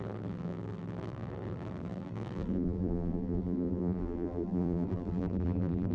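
Hovering military rotorcraft: steady rotor and turbine engine noise with a fast, even blade beat, turning louder and heavier about two seconds in, heard at the open door above a fast rope.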